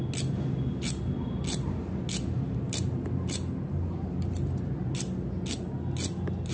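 A white plastic fork scraped again and again across a crisp deep-fried shredded-potato snack, making short, dry crackles about every half second. The crackling is the sign that the potato strands are fried properly crunchy and crisp.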